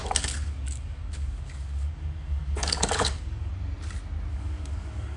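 Toy packaging being handled: two short bursts of plastic and cardboard clicks and crackles, one at the start and one about three seconds in, over a steady low hum.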